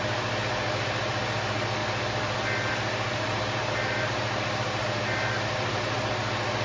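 Steady hiss and low hum from a TV broadcasting an Emergency Alert System alert. Near the middle come three short, faint two-tone data chirps, a little over a second apart: the EAS end-of-message bursts that close the alert.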